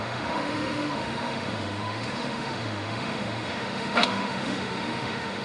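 Lamborghini Aventador's V12 idling steadily amid passing traffic. Two short sharp clicks, one about two-thirds of the way through and another near the end, stand out as the loudest sounds.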